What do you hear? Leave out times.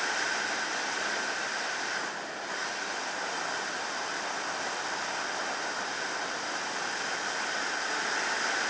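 Steady wind rush buffeting the microphone of a moving motorcycle, a 2003 Yamaha YZF600R Thundercat at cruising speed.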